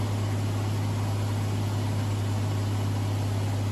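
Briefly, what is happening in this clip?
John Deere 4455's freshly rebuilt turbocharged six-cylinder diesel running under heavy dynamometer load near its maximum power of about 140 hp. It makes a loud, steady drone that holds without change.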